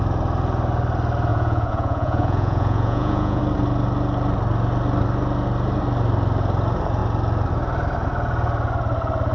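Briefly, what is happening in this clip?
ATV engine running steadily while the machine is ridden along a dirt trail, a low drone with a whine that rises and falls a little with the throttle.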